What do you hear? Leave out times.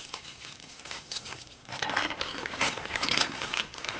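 Clear plastic zip-top bag crinkling and rustling in irregular bursts as it is handled and filled with sliced vegetables.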